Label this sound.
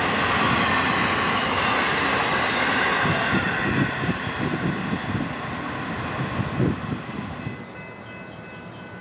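freight train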